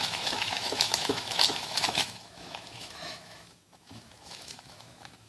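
Light crackling and clicking handling sounds from hands working with slime-making materials and a plastic detergent bottle, busiest for the first two seconds, then much fainter.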